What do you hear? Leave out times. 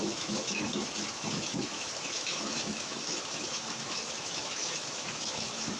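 Steady rain falling, an even hiss, with scattered irregular low taps and splashes.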